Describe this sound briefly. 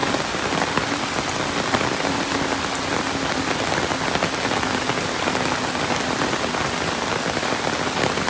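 Steady rain falling, an even hiss of drops that does not let up.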